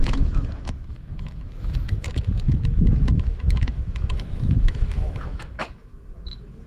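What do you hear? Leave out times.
FUJIFILM X100V shutter clicking.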